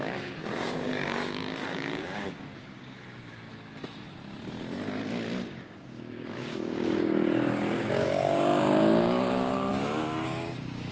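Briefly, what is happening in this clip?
Sidecar motocross outfits racing past one after another, their engines revving up and falling away as they accelerate and corner on the dirt track.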